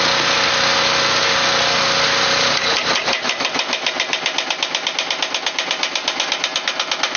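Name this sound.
power hammer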